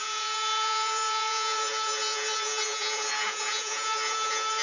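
Electric grinder running at a steady speed, a constant whine over a grinding rasp, as it grinds paint off the steel travel levers down to bare metal.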